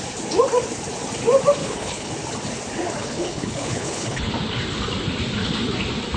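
Heavy rain pouring steadily, with a man's short whooping yells, three of them, in the first two seconds.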